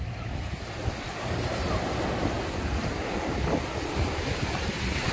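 Small sea waves breaking and washing up the sand, the wash swelling from about one and a half seconds in, with wind rumbling on the microphone.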